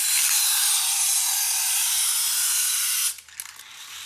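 Hot Wheels Track Builder Lift & Launch toy set in action: a click, then a loud, steady, hissing whir for a little over three seconds that stops suddenly.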